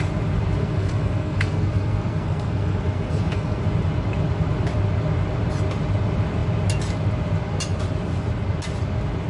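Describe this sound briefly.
Steady low rumble of a gas stove burner under a cooking pot, with scattered light clinks of a utensil against the pot.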